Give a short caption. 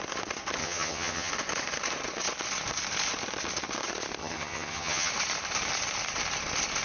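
Wire shopping cart pushed fast over asphalt, its wheels and metal basket rattling in a continuous loud clatter.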